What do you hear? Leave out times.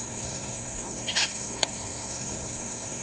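Insects shrilling in a steady, high-pitched drone throughout, with a few short sharp clicks.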